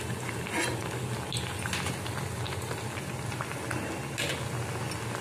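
Oil bubbling and sizzling steadily in a steel kadhai as lauki (bottle-gourd) vadas deep-fry, with a few sharp clicks now and then, the loudest about four seconds in.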